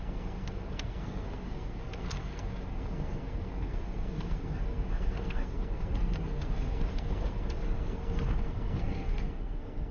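A motor vehicle running steadily, heard from on board: a low engine and road rumble with a constant hum. It fades in at the start, with a few faint clicks over it.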